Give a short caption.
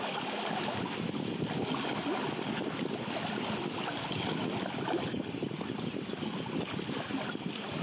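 Small lake waves lapping and splashing against the shore in a steady, irregular wash.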